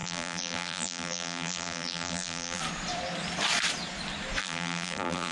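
Fresh corn husks being torn off the ears by hand, giving a few sharp ripping snaps, the loudest about five seconds in. A bird calls a quick series of short falling notes through the first three seconds.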